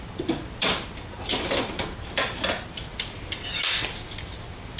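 Metal hand tools being handled on an engine block: a string of irregular clinks and clanks, the sharpest about four seconds in.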